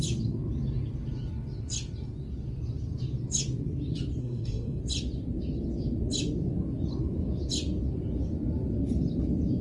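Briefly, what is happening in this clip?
Eurasian tree sparrows chirping.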